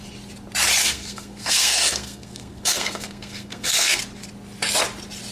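A Viper Twin slip joint knife slicing through a sheet of paper in about six separate strokes, roughly a second apart, each a short papery rasp.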